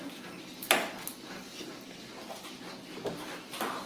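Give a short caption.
Irregular knocks and clicks as Ragdoll kittens bat a hanging ball toy and scramble against wooden cabinet doors.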